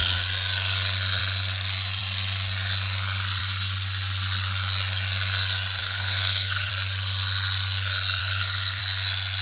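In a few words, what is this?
polisher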